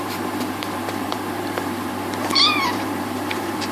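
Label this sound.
kitten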